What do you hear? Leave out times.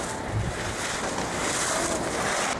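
Wind buffeting the microphone.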